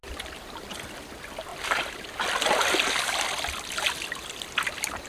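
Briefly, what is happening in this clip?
Water splashing in a shallow stream as hands wash something in it, repeatedly, over the steady trickle of the stream.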